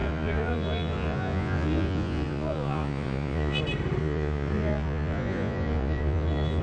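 Road traffic close by: a steady low rumble of vehicle engines, with indistinct voices over it.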